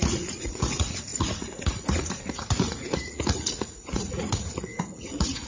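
A basketball being dribbled and players' shoes hitting a concrete court during play: a quick, uneven run of sharp thuds, about three a second.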